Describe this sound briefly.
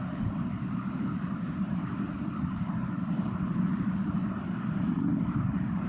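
Steady drone of an engine running, a low hum that holds an even pitch, with slight swells in loudness.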